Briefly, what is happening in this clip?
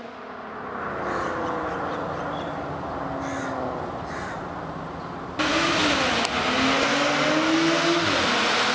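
Audi S5 with a Fi aftermarket exhaust, loud, pulling hard through the gears in several runs.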